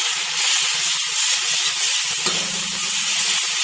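Curry-leaf paste and turmeric sizzling in hot oil in a kadai as a metal spatula stirs it, a steady hiss with a few light scrapes and ticks of the spatula.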